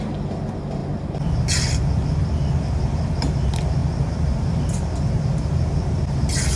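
Pot of water on the stove with a steady low rumble, louder from about a second in, as fettuccine is lifted out with a wire spider strainer. Two short hisses of water splashing, about two seconds in and near the end.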